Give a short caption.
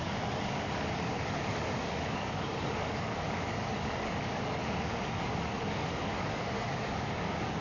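Air handler running with its heat strips energized: a steady rush of blower air over a low hum.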